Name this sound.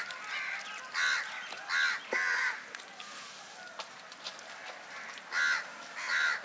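crow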